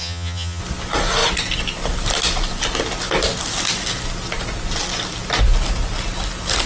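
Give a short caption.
Trading-card boxes and their wrapping being handled and opened by hand: scattered crinkling, taps and clicks.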